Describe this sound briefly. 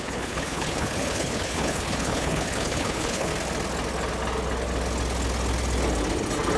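Isuzu Giga truck's diesel engine idling with a steady low rumble that grows louder as the engine bay is approached.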